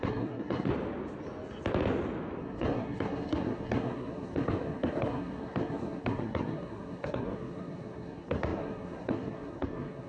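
Aerial fireworks bursting overhead in a rapid, irregular series of sharp bangs, about two a second, with a quick cluster of bangs a little over one and a half seconds in.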